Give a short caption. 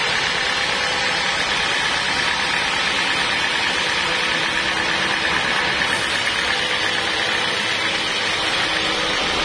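Band sawmill running, its blade cutting lengthwise through a bayur (wadang) log: a steady, even machine noise with no breaks.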